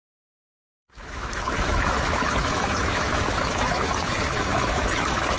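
About a second of dead silence, then a small woodland stream trickling, fading in and running steadily.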